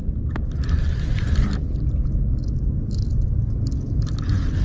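Wind rumbling on the microphone, with irregular crackling and rustling close to it.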